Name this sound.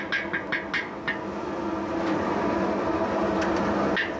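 wok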